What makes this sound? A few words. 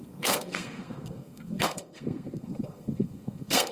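gunshot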